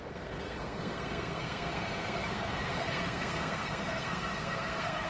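Four CSX diesel-electric locomotives running light as they pass: a loud, steady diesel rumble with rail and wheel noise, and a thin steady whine above it.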